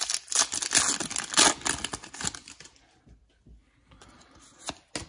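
The plastic foil wrapper of a trading-card pack being torn open and crinkled for about three seconds, followed by softer rustling as the stack of cards is handled, with two sharp taps near the end.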